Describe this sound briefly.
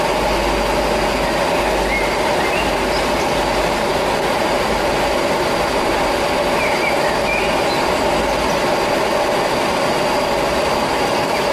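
Steady rushing background noise with scattered short bird chirps.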